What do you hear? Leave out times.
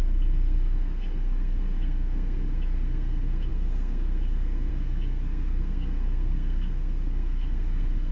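A city bus under way: a steady low engine and road rumble.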